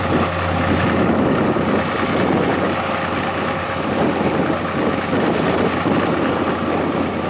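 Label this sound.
excavator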